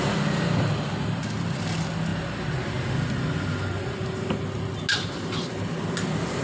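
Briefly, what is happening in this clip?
Steel ladle and spatula clanking and scraping against a large steel wok over a steady low hum from the stove.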